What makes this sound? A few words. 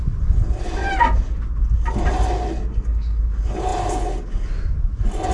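sawmill crank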